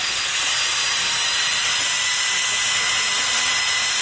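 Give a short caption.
Boeing 757 jet engines at high thrust on the takeoff roll.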